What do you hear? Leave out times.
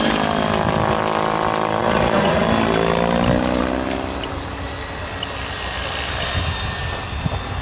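Gaui Hurricane 550 flybarless RC helicopter flying aerobatics, its rotor and drive making a steady high whine.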